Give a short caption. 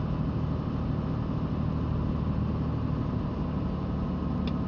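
Single-engine propeller airplane's piston engine and propeller running steadily on final approach, with rushing air.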